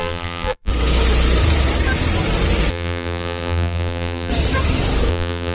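A short vehicle horn toot right at the start. After a brief dropout, steady road-traffic noise with a low rumble follows.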